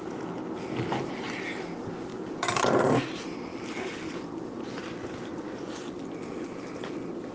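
A big knife cutting through a smoked brisket on a wooden cutting board, then a short, loud clatter about two and a half seconds in as the knife is laid down on the countertop.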